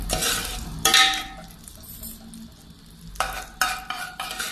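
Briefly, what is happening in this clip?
Metal slotted spoon stirring and scraping against the inside of an aluminium pressure cooker, giving repeated clinks and scrapes with a metallic ring, as whole spices fry in hot ghee and oil with a light sizzle.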